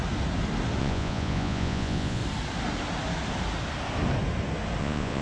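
Steady, loud rushing of a large waterfall pouring into its plunge pool, an even wash of water noise without breaks.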